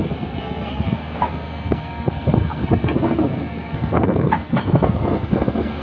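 Doosan crawler excavator's diesel engine running under load while it dumps a bucket of earth into a dump truck and swings back. Irregular knocks and clatter run over the steady engine sound and cluster again near the end.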